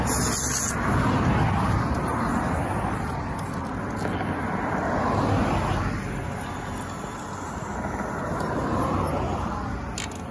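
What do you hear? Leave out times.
Road traffic: cars passing one after another on a multi-lane road, the tire noise swelling and fading several times.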